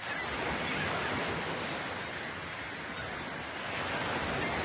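Ocean waves washing in a steady rush of surf, which fades in at the start and swells twice.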